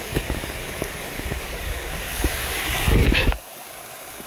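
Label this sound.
stream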